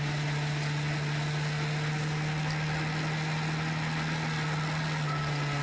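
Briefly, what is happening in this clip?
Quad bike engine running steadily at road speed, its pitch dropping and rising in steps several times, over steady road and wind noise.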